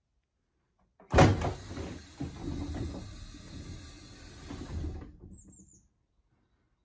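Passenger doors of a Pacer railbus opening: a sudden loud clunk about a second in, then about four seconds of steady mechanical running noise from the door gear, which stops about five seconds in.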